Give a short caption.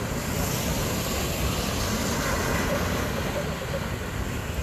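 Wind rushing over the microphone with waves washing onto the shore.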